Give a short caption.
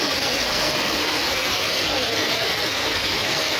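Heavy rain falling steadily, with cars and a bus driving through the wet road and tyres hissing on the water.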